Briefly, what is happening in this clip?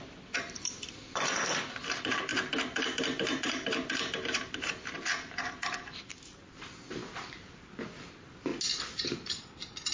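Metal clinks, taps and rattles of a steel bolt and wrench being worked out of a freshly set blind rivet nut clamped in a vise.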